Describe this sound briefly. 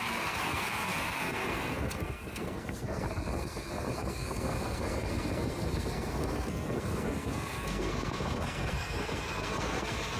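Detroit diesel engine of a heavy forklift running steadily.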